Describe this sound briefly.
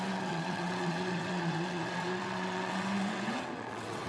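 Dodge Ram pickup's turbocharged Cummins inline-six diesel at full throttle, pulling a weight-transfer sled. Its pitch sags slowly as the sled's load builds.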